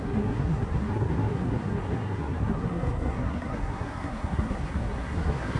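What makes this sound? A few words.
sports car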